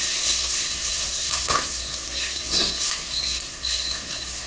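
Eating sounds: a metal spoon clicking a few times against a plate, with a softer mouth noise about midway, over a steady low hum.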